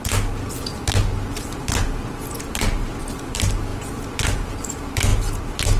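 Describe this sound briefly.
Rigid plastic top loaders holding trading cards clacking against each other as they are flipped one by one through a stack.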